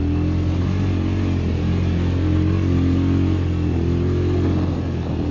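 Motorcycle engine running steadily as the bike rides over a rough, broken road, with a continuous rush of wind and road noise.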